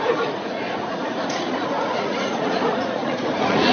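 Indistinct chatter of many voices, a background hubbub of a crowded room, growing a little louder near the end.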